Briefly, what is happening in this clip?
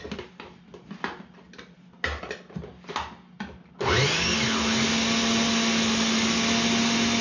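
Countertop blender liquefying chopped onion. First comes a run of knocks and taps as the onion is knocked off a cutting board into the jar.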